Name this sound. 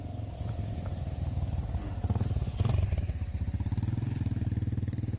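vehicle engine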